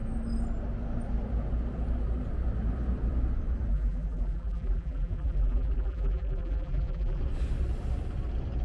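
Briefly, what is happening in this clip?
City road traffic.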